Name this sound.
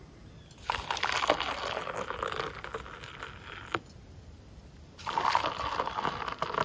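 pouring water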